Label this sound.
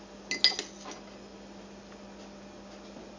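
spoon clinking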